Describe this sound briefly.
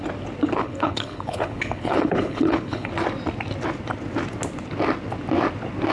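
Close-miked chewing and biting as a person eats grilled intestine salad with sticky rice and fresh herbs: irregular wet mouth clicks and bites all the way through.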